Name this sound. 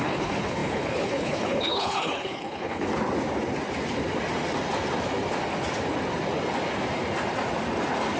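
train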